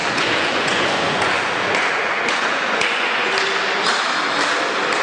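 Crowd noise filling a large sports hall, with a steady beat of sharp knocks about twice a second.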